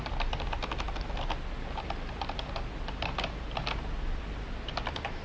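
Typing on a computer keyboard: a run of short, irregular key clicks.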